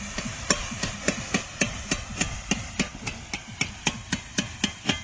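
Steady metallic tapping on a perforated skimming ladle (jhanjhri) held over hot oil, about four sharp, slightly ringing taps a second. The taps shake bundia batter through the holes into the oil as drops.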